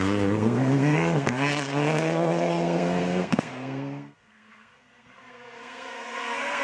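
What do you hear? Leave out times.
Rally cars passing at speed in a series of separate clips: engines rev hard, rising and falling in pitch through gear changes, and one car's sound builds steadily as it approaches.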